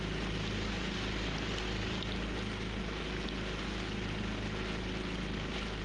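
Outboard motor of a coaching launch running steadily at cruising speed, a constant low hum with wind and water noise over it.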